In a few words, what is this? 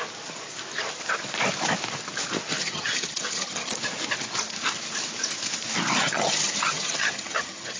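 puppy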